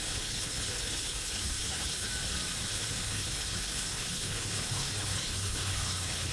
berlin, gendarmenmarkt/französische straße: sewer - the city, the country & me: water of a firehose runs into a sewer
water of a firehose runs into a sewer while the carillon bells of the french cathedral ringing in the background
the city, the country & me: july 7, 2016
7 July 2016, 11:04